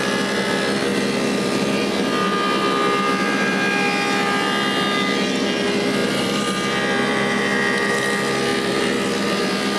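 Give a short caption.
Woodmaster thickness planer with a helical cutterhead running steadily under load.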